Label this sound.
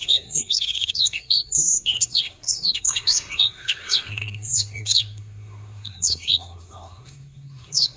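canary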